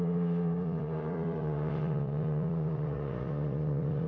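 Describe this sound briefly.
ACA Cyclone 120 outdoor warning siren sounding its steady alert tone, loud, with its pitch sinking slowly and a lower steady drone underneath. The siren is reverse-wired, yet still pretty loud.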